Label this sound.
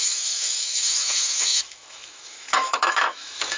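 aerosol spray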